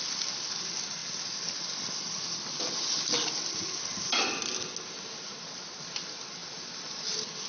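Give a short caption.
Hot dogs sizzling on a barbecue grill's grates.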